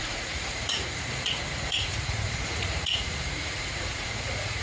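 Spoons clinking against rice bowls and plates during a meal: four sharp clinks in about two seconds, the last a little apart from the others.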